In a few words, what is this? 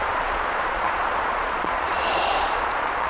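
breathing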